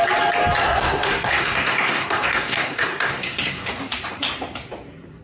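A small group of people clapping their hands, the applause thinning and dying away after about four seconds.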